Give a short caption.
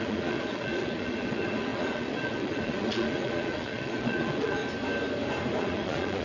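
BNSF freight train's cars rolling steadily past, wheels clacking over the rail joints, with a few faint steady high tones over the rumble.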